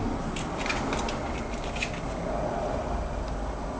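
Ferret scuffling with a stuffed toy: soft rustling with a few light clicks and taps scattered through.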